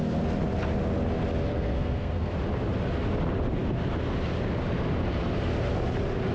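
Small outboard motor on an aluminium jon boat running steadily at speed, with water rushing past the hull and wind buffeting the microphone.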